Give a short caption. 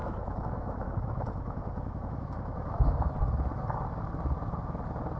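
Motorcycle engine running at low, steady revs as the bike rolls over loose gravel.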